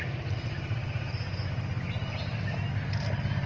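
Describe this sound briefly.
Water sloshing softly as a person wades waist-deep through a pond, over a low steady rumble.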